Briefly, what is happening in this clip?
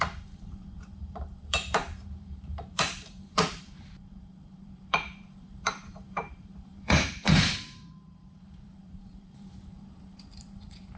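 Irregular sharp metal knocks and clicks of hand tools on a driveshaft U-joint as its new bearing caps and locking keys are fitted. There are about a dozen strikes.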